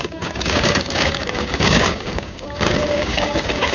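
Brown paper bag crinkling and rustling in irregular bursts as it is handled and opened, the loudest burst about two seconds in.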